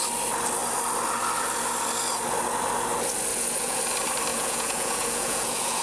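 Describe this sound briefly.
Bench-top belt sander running while a wooden lure blank is pressed against the moving belt and sanded to shape, a steady hiss of abrasive on wood over the machine's hum. The tone shifts abruptly several times.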